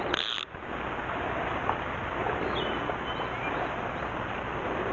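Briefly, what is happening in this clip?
Steady rush of a mountain stream's flowing water, with a few faint bird chirps.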